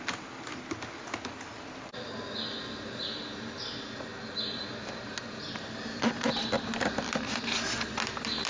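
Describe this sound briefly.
Small, irregular clicks from a Bemo HOm-scale model train's wheels running over rail joints and points, with the locomotive's sound decoder switched off.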